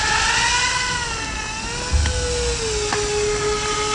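Electric motors and propellers of a dual-rotor RC bi-copter humming in flight, the pitch slowly wavering up and down. Low rumbles of wind on the microphone come about two seconds in and again near the end.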